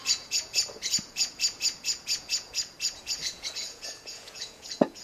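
A small animal's high chirping call, repeated rapidly and evenly at about six chirps a second and slowly fading. A single sharp knock sounds about four and a half seconds in.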